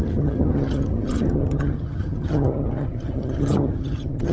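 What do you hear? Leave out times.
Wind buffeting the action camera's microphone: a steady rumble, with scattered sharp clicks throughout.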